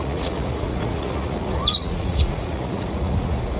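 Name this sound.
animal call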